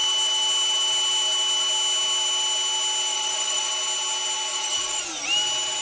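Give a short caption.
Cordless drill boring a hole through a plastic trim panel.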